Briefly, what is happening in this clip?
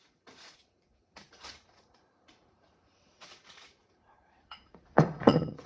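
Scattered light rustles and clicks of kitchen handling at the counter.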